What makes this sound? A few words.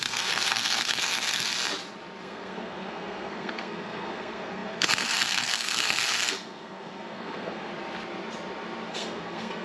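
welder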